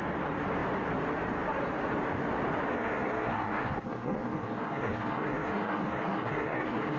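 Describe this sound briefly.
Steady, loud drone of diesel engines inside a car ferry's enclosed vehicle deck.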